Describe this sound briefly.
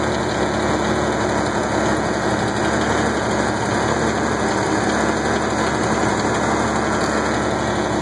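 1978 Ford Fairmont wagon's engine idling steadily.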